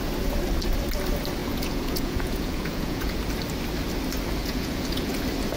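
Cats eating, faint scattered crunching clicks of chewing over a low steady rumble.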